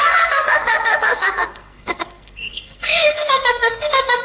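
A young girl laughing in two bursts of quick, pulsed giggles: the first at the start, lasting nearly two seconds, the second beginning about three seconds in and ending abruptly.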